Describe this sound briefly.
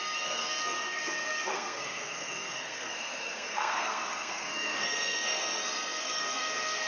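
Small RC toy helicopter's electric motor and rotor blades whining steadily as it hovers and manoeuvres, the pitch of the whine wavering up and down.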